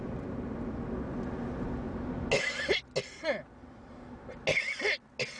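Steady road and engine noise inside a car cabin, then a person coughs twice in quick succession and again about two seconds later; the cabin rumble is lower after the coughs.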